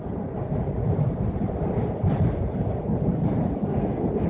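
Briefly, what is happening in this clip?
Toronto subway train running along the track, heard from inside the car: a continuous rumble of wheels on rail with clickety-clack over the rail joints.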